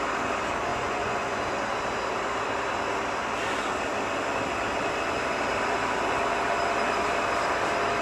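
Truck-mounted hydraulic crane working a lift: the lorry's engine and hydraulic pump running steadily with a faint whine, growing a little louder about five and a half seconds in.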